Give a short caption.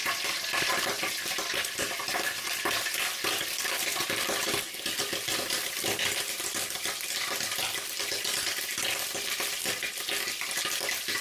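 Water poured into hot oil in a wok.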